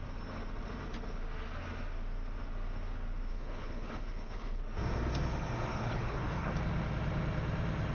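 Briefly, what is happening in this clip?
John Deere tractor's diesel engine running, heard from inside the cab.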